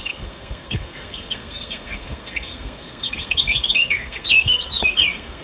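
Small songbirds singing and chirping, the calls coming thickest a little past the middle, over a low, uneven rumble.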